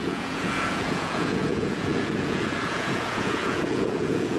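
Wind buffeting the microphone, a dense steady low rumble, over faint apron background noise.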